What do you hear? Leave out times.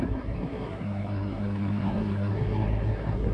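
Side-by-side utility vehicle's engine running steadily under way on a rough grass and mud track, heard from inside its cab.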